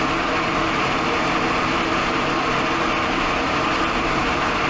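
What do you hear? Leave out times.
Steady background hiss with a faint low hum, unchanged throughout: the recording's room tone while no one speaks.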